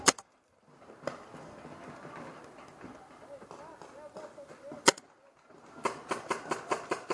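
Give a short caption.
Paintball marker shots.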